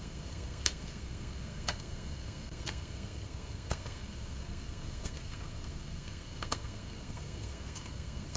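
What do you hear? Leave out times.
Scattered light clicks and taps of a large sewing needle and paper pages being handled while stitching the signatures of a hand-bound book, over a steady low hum.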